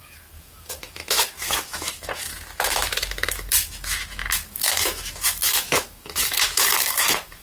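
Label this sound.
sticker sheet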